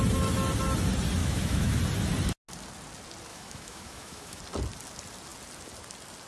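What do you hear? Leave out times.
Steady rain on a wet street: an even hiss with scattered faint drop ticks and a few low thumps.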